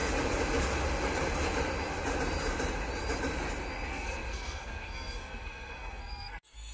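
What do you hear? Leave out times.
Freight train wagons rolling across a steel truss bridge, a steady rumble that slowly fades as the tail of the train passes.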